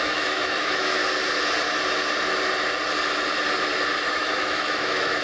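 Steady, loud whir of a stopped train's ventilation and cooling fans at the platform, a blowing noise with several fixed hum tones in it; a lower hum joins in near the end.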